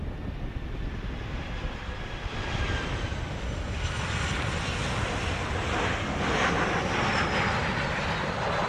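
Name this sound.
jet airliner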